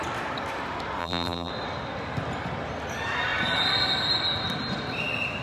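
Echoing din of a large indoor volleyball hall with several courts in play: volleyballs being hit and bouncing, voices, and a few high steady tones cutting through, the longest about a second and a half near the middle.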